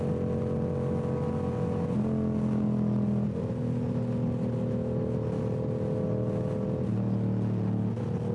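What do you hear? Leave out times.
Yamaha R7's parallel-twin engine running through a Toce full-system exhaust while the bike is ridden at a cruise.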